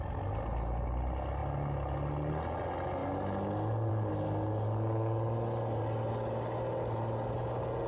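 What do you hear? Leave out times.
Cummins turbo-diesel with a 5-inch straight-pipe exhaust run under full load on a chassis dyno, the engine note climbing as it pulls through the gears of the automatic transmission.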